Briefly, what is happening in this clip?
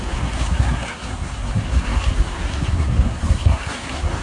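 Wind buffeting the microphone.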